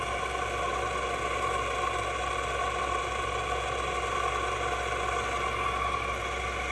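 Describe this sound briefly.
Seong Kwang SKR-1000 radial arm drill running with its spindle power-feeding down at the minimum feed rate. The motor and drill-head gearing give a steady hum with several steady whining tones.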